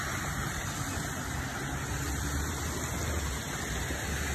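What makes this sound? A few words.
creek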